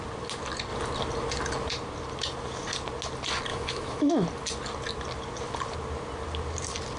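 Close-miked chewing of smoked turkey leg, with many short wet mouth clicks and smacks scattered throughout. There is a brief falling voiced "mm" about three and a half seconds in, over a faint steady hum.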